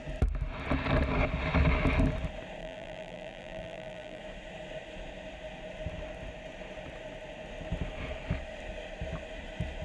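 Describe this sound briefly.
Muffled underwater sound picked up through an action camera's waterproof housing: a low rumble of water movement under a faint steady hum.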